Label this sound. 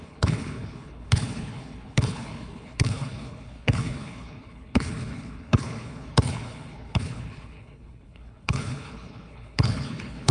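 basketball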